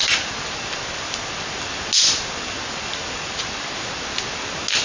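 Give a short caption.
A small flathead screwdriver prying open the retaining tabs of a GPS unit's LCD backlight assembly, making sharp, separate clicks and snaps.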